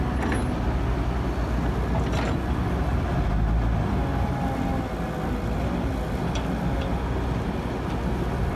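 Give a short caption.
Caterpillar E120B hydraulic excavator running steadily under load, its diesel engine humming with a steady hydraulic whine as it swings and dumps soil.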